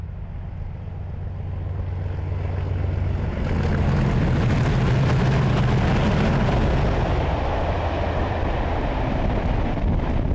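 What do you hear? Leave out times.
Class 37 diesel-electric locomotive's English Electric V12 engine growing louder as the train approaches, its steady low note stepping up in pitch as it passes close by. The level stays high as the coaches follow.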